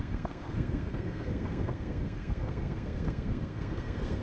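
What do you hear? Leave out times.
Barton Volcano 50cc moped engine running at riding speed on a rough gravel road, mixed with wind buffeting the microphone.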